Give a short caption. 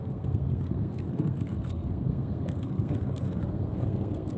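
Steady wind buffeting the microphone out on open water, with water lapping against a small boat and scattered light knocks.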